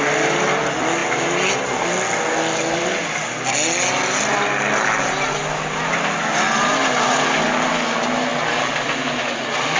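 Several fun-car racing engines revving on a dirt track, their pitches rising and falling over one another as the cars accelerate and lift off, over a dense wash of noise. Louder rushes of noise come about four and five seconds in.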